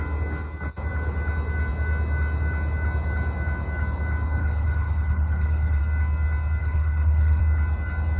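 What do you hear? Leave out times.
Railroad grade-crossing bell ringing steadily over the low rumble of a Union Pacific freight train at the crossing.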